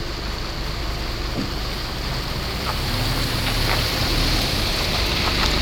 Sound effects > Vehicles
tampere bus7
bus, transportation, vehicle